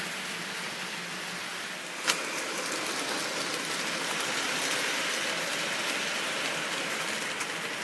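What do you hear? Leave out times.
Toy trains running on metal three-rail track: a steady rolling rumble and clatter of wheels and motors.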